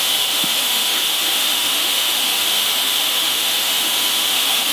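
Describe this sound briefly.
Hammer blows on a steel spearhead against an anvil: a quick run of about eight strikes.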